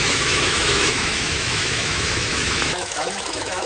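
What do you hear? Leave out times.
Hot-spring water pouring into onsen baths, a steady running and splashing rush.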